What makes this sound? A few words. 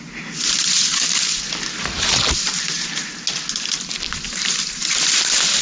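footsteps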